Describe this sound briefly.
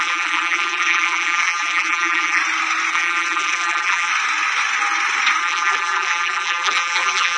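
Halla hydraulic excavator's diesel engine running steadily as it works.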